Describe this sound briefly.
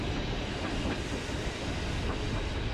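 DC electric suburban train running along the line, heard from a passenger window: a steady rumble and rush of wheels on rails, with a faint, steady high whine.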